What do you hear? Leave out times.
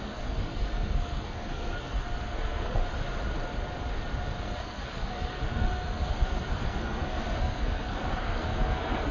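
Boeing 787-9 jet engines running at power for the takeoff roll.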